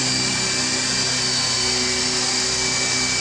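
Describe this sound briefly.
Nano Lama electric RC helicopter flying.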